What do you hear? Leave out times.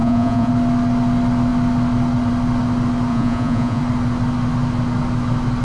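A small meditation bell, struck just before, ringing on and slowly dying away.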